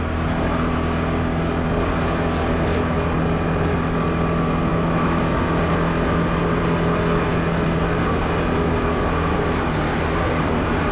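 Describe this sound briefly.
Can-Am Maverick Trail 1000 side-by-side's V-twin engine running steadily while driving along a trail, a continuous even drone with little change in pitch.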